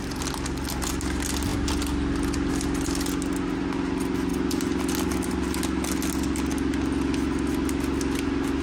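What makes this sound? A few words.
plastic packaging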